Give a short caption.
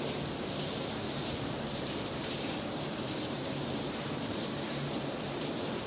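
Water pouring and splashing onto a soapy wool rug as it is rinsed, a steady rushing hiss over a low machine hum.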